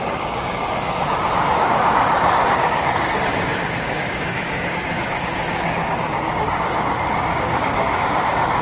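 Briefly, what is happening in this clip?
HO scale Union Pacific diesel model train running along layout track.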